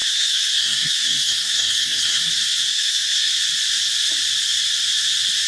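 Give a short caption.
Steady high-pitched chorus of forest insects, an even unbroken hiss.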